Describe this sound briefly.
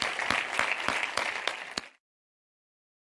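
Audience applauding.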